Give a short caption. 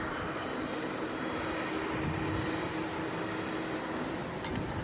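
McDonnell Douglas MD-11F trijet freighter's jet engines running at low taxi thrust: a steady rushing noise with a faint held whine.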